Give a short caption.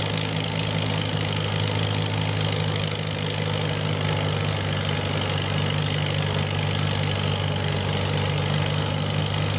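Vintage farm tractor engine running steadily under load, pulling a weight-transfer sled down a dirt track.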